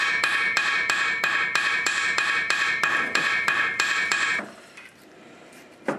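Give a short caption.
Hand metalwork on a small piece of 1 mm copper sheet in a steel bench vise: sharp hammer taps and knocks.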